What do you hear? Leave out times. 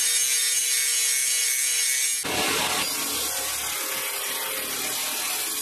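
Electric angle grinder running with a steady whine, its disc grinding the steel of a leaf-spring knife blade, in several short takes.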